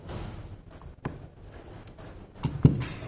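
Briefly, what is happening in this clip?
Irregular metallic clicks and clinks of a hand wrench and screwdriver working on a small steel gear differential model as a fastener on its frame is turned.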